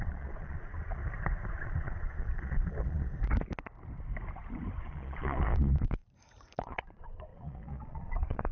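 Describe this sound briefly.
Muffled underwater sloshing, gurgling and bubbling picked up by an action camera in its waterproof housing as it moves just under the surface, with scattered sharp knocks and splashes from the housing being handled in the water.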